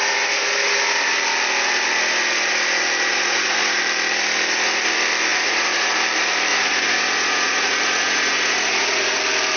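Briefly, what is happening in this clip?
Corded electric jigsaw running steadily, its blade cutting lengthwise through a wooden door panel.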